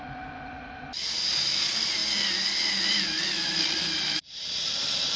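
Milling machine motor running steadily, then, about a second in, a drill bit cutting into the mini lathe's tailstock casting with a high, wavering whine, drilling the holes for its set screws. The sound breaks off for an instant near the end and picks up again.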